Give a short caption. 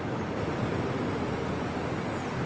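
Steady, even hiss of room noise in a hall, the kind made by a fan or air cooler, with a faint high steady whine above it.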